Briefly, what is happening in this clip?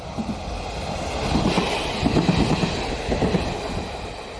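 Two-car KiHa 47 diesel railcar train passing close by, its wheels clattering in a rhythm over the rail joints.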